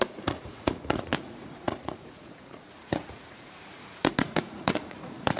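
Professional display firework shells from Pains Fireworks bursting in the air: about fifteen sharp bangs in quick, irregular clusters, with a short lull around the middle. The bangs stop about a second before the end.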